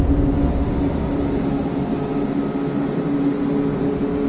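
Small electric motor humming steadily, with a held low tone and fainter overtones.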